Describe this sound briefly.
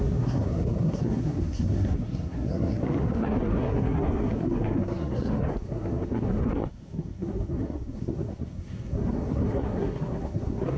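Wind buffeting the microphone.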